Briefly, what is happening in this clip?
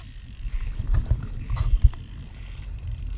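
Wind buffeting a small action camera's microphone in an irregular low rumble, over choppy water slapping a fibreglass boat hull, with a few sharp knocks from the camera being handled.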